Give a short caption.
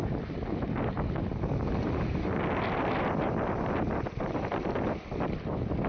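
Wind buffeting the camera microphone on an e-mountain bike riding a dry dirt singletrack: a steady rush broken by many short knocks and rattles from the tyres and bike over bumps.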